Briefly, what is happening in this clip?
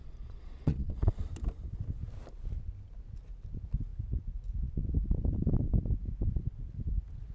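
Rumbling wind on the microphone, with scattered knocks and rattles of gear handled on a fishing kayak.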